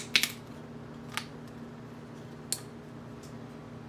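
Sharp plastic clicks and taps from a small plastic drink bottle being handled and opened. There is a quick cluster of three about half a second in, then single clicks twice more.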